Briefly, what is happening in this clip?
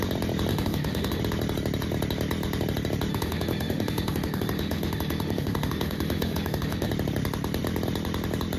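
Robin NB351 two-stroke brushcutter engine running on test.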